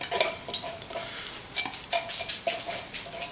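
A spatula scraping thick condensed soup out of a tin can, heard as a run of short scrapes and clicks.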